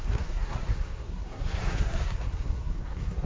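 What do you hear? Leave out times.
Heavy wind buffeting the microphone over the rush of waves and wake as an outboard-powered center-console boat runs through rough water.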